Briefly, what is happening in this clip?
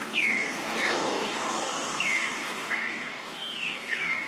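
Birds calling outdoors.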